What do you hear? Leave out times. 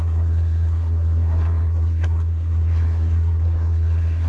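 Sea water washing and lapping against shoreline rocks, over a steady low rumble.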